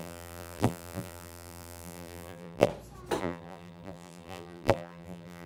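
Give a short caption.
Handling noises.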